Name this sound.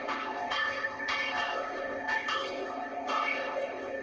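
church bell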